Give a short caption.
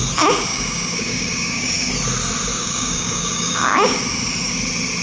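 Newborn baby fussing.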